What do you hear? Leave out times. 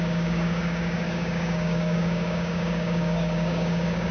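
An engine running at a steady speed, a constant drone that does not change in pitch.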